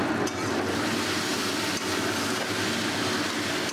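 Yogurt-marinated chicken sizzling steadily in hot mustard oil in a steel kadai, with a spatula stirring and scraping through the pieces.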